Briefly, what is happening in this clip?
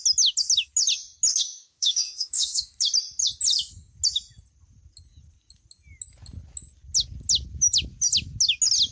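Saffron finches (canário-da-terra) singing and chirping.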